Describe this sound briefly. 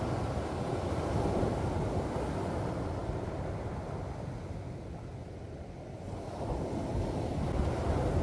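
Sea waves breaking and washing up a beach of rounded pebbles and cobbles, a steady rushing surf.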